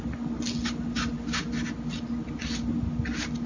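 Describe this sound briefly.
Kitchen knife slicing through soft ripe melon flesh and scraping along the rind, a run of small, irregular clicks and scrapes.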